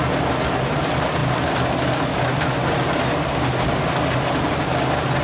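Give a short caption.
Golf ball washing machine running: water jets spraying over a tub full of golf balls as they churn, over a steady low hum from the machine.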